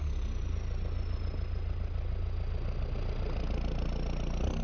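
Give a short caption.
Small DC motors of a homemade mini tractor running steadily under a low hum, with a high whine that slowly falls and rises in pitch.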